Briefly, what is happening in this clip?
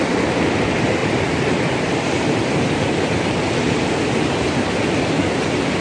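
Shallow rocky river running over rapids: a steady, even rush of water.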